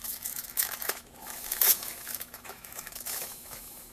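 Foil wrapper of a trading-card pack crinkling and tearing as it is ripped open by hand, in irregular crackles that are loudest about a second in and just before two seconds in.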